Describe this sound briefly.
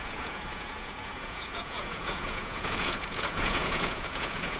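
Engine and road noise inside a moving minibus cabin as it drives through city traffic, with indistinct voices and occasional knocks.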